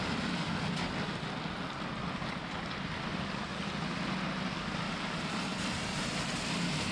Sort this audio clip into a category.
Sound effects > Other